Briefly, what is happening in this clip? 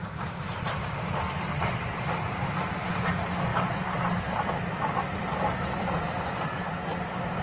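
Three-cylinder Bulleid West Country class steam locomotive hauling a train of coaches past.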